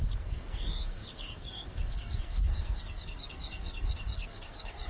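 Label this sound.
songbird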